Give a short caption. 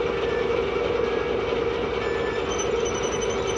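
Lifeboat davit winch running with a steady mechanical whine as it works the boat on its falls.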